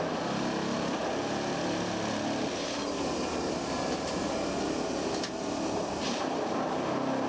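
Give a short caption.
An Austrian-built multiple tie tamper working on ballasted track, its engine and hydraulics running loud and steady.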